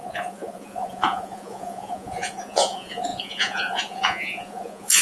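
Soft chewing and wet mouth clicks of someone eating lamb, with scattered smacks and a sharper smack near the end.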